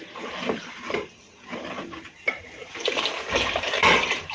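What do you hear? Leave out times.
Water poured from a jug into a steel pot of yogurt and gram-flour curry mixture, splashing unevenly, while a steel ladle stirs against the pot.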